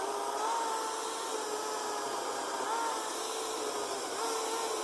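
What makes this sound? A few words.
chainsaw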